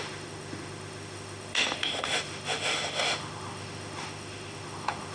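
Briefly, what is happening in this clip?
Knife slicing a roll of shortbread dough on a plate.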